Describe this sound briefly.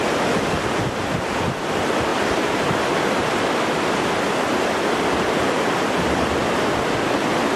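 Swollen, muddy floodwater rushing and churning over broken concrete and debris in a river channel: a loud, steady rush of water.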